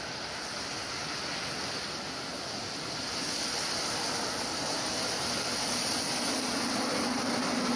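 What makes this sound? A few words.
car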